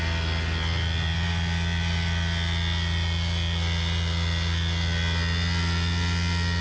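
Small 49cc air-cooled single-cylinder two-stroke engine of a mini dirt bike, running steadily while the bike is ridden: a loud, steady low drone.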